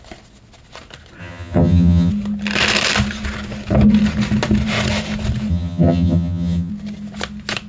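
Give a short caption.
A deck of tarot cards being shuffled by hand: soft card slaps and rustling.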